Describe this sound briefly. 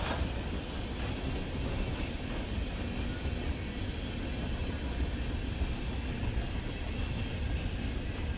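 Freight cars of a mixed freight train (tank cars, covered hoppers, container flats) rolling past on the rails: a steady, loud rumble of wheels on track.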